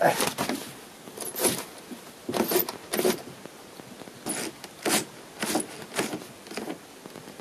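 A run of short scrapes and clicks, about a dozen spread unevenly over several seconds: narrowboat side windows and their latches being pushed shut and fastened.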